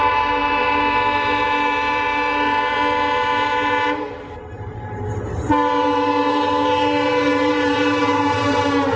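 Indian Railways locomotive air horn sounding a long chord-like blast, breaking off for about a second and a half, then a second long blast whose pitch slides down near its end. A train's running rumble continues underneath.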